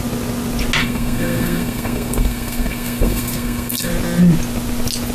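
A few faint clicks of a wooden spoon handled at a blender jar of thick sauce, then soft lip and mouth sounds of tasting the sauce off the spoon. A faint steady hum runs underneath.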